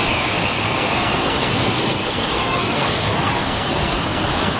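Fast-flowing floodwater churning white and pouring over a ledge: a loud, steady rush.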